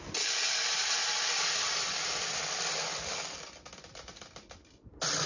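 A crackling, rattling rush starts suddenly about half a second in and fades away over about three seconds, then scattered light clicks and a short loud clatter near the end, from work on a clear acrylic makeup organizer.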